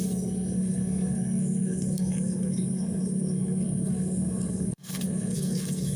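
A steady low rumble with a constant low hum, broken by a brief dropout about four and a half seconds in.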